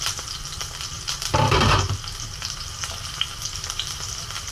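Onion and garlic sizzling in hot oil in a cast iron skillet, with a wooden spoon clicking and scraping against the pan as they are stirred. A louder thump comes about one and a half seconds in.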